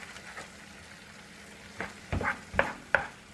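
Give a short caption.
Tomato risotto sizzling and bubbling in a ceramic-coated frying pan while a spatula stirs it, scraping and knocking against the pan.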